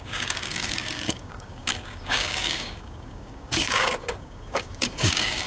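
Hot Wheels die-cast Range Rover Classic toy car pushed and rolled across a tabletop, its small wheels running over the surface. There are several short rolling runs of about half a second each, with a few light clicks and taps between them.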